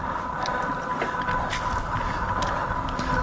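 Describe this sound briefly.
Mountain bike on a forest trail.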